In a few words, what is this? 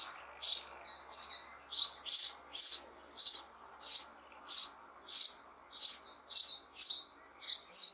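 sparrow chick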